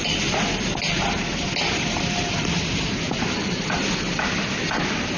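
Open-air ambience: a steady crackly hiss broken by scattered sharp ticks and short high chirps, roughly one every half second to a second.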